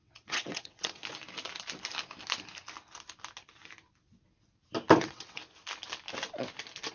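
Shiny plastic Trolls blind bag crinkling as it is handled, cut with scissors and pulled open by hand. There is a short pause just past halfway, followed by a louder rustle and more crinkling.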